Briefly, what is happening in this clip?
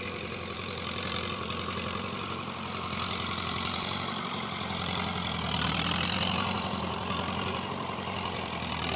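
Farm tractor's Perkins diesel engine running.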